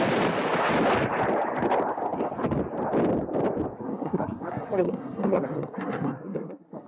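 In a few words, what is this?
explosion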